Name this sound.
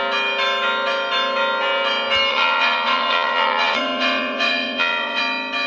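church bell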